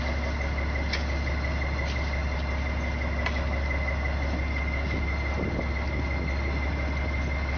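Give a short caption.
Fishing boat's engine running steadily: a loud, constant low drone with a thin high whine over it, and a few faint clicks as the catch is handled on deck.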